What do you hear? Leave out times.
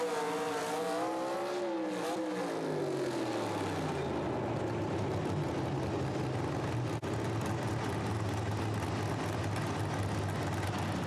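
Pro Stock Mini pulling truck engines at full throttle pulling a sled: a Chevrolet Colorado's engine runs at high revs.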